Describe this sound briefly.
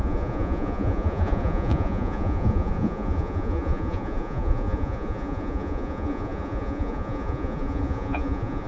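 Scania S520 V8 truck heard from inside the cab, a steady mix of engine and road noise while driving.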